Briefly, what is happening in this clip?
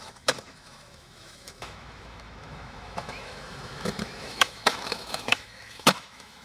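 Skateboarding on concrete: sharp tail pops and board landings, a board grinding along a concrete ledge, and urethane wheels rolling over pavement.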